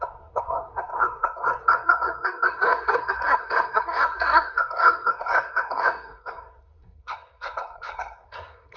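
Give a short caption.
Caged chukar partridges calling.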